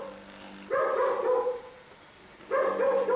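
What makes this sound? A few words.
dog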